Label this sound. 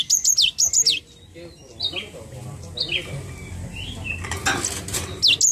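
tit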